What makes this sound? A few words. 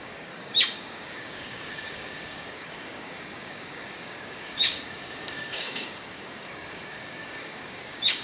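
royal flycatcher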